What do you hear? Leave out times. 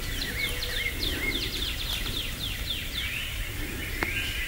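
Dawn chorus of songbirds, many short chirps and songs overlapping without a break, over a faint steady low rumble of background noise.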